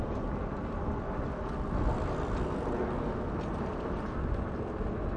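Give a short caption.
Wind rushing over the microphone and tyre noise from a Lectric XP electric bike rolling along a concrete path.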